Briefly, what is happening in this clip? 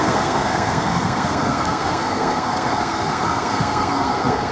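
Diesel multiple unit pulling away from a platform, its underfloor diesel engines running under power with steady rolling rumble, slowly getting quieter as it moves off.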